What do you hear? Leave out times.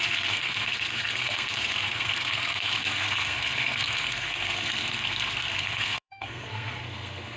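Sardines in tomato sauce sizzling in a steel wok, with a metal spatula scraping and tapping the pan as they are stirred.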